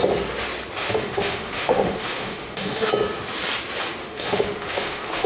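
A metal spatula stirring and scraping dried red chillies with mustard and fenugreek seeds around a steel pan as they roast, the strokes coming about two a second.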